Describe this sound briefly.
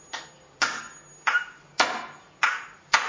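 Claw hammer striking iron nails in a wooden board to knock them out: a long run of sharp, irregular blows.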